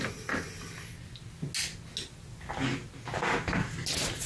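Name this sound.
handling noise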